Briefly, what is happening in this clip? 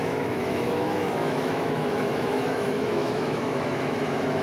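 Dirt-track late model race cars' V8 engines running together at low, uneven revs as the field circles slowly under caution, the pitch wavering up and down without a full-throttle pass.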